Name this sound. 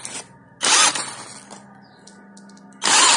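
electric motor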